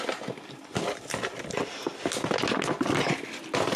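Crinkling of a paper-and-plastic dog-treat pouch as it is handled and worked open. It is a run of sharp crackles, sparse at first and then denser and louder from about two seconds in, with a sharper click near the end.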